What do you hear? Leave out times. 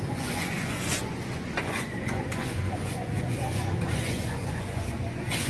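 Scattered light knocks and taps over a quiet, steady low background hum.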